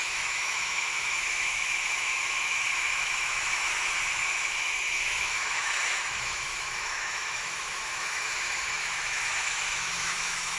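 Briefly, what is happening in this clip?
Water spraying from a garden hose's shower-head nozzle onto leafy plants and soil: a steady hiss that swells and eases a little as the spray is moved.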